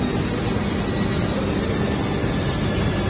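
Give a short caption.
Injection moulding machine running through a moulding cycle with a steady mechanical noise.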